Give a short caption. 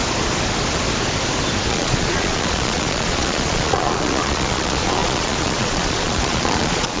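Loud, steady hiss of noise spread evenly over all pitches, like static on a poor recording.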